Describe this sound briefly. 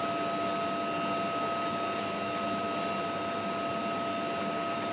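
UH-1Y Venom helicopter's twin turboshaft engines and rotor running, heard inside the cabin: a steady high whine over a constant rush of noise. The tone shifts slightly a few times.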